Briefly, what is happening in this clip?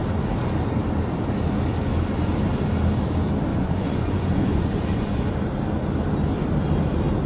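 EMD SD40-2 diesel locomotive running steadily with a low rumble as it approaches, hauling a short freight train.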